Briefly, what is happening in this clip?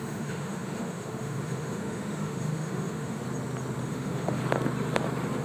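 Honey bees buzzing at a hive entrance: a steady hum of many wings as foragers fly in and out. A few sharp clicks.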